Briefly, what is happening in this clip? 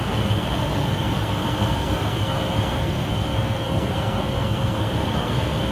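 Indoor skydiving wind tunnel running: a steady rush of air from the tunnel's fans.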